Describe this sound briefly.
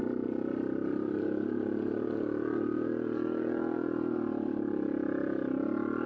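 A Honda underbone motorcycle's single-cylinder four-stroke engine running steadily close to the handlebar camera, its pitch wavering slightly.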